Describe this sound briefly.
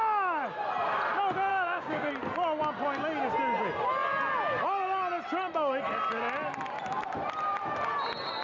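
Basketball game sound in a gym: several voices of players and spectators calling out over one another, and a basketball bouncing on the hardwood court.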